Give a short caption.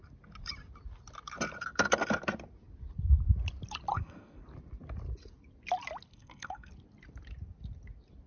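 Toy cars handled in water.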